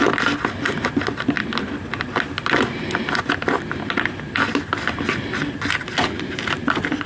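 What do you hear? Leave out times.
Screwdriver scraping and tapping inside a clear plastic ink absorber box from a Brother inkjet printer, pushing the absorber sponge pad along into place. It makes irregular small clicks and scratchy rustles as the plastic housing and sponge are handled.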